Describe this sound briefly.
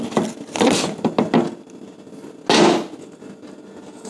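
Small clicks, taps and rattles from handling a camera quick-release plate and its small metal 1/4-inch screws, scattered throughout.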